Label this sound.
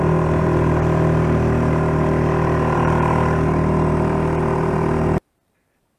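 outboard motor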